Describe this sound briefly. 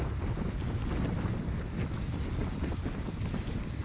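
Wind buffeting an action camera's microphone on a moving mountain bike, a steady low rumble mixed with scattered crackles and rattles from the tyres on the wet dirt track.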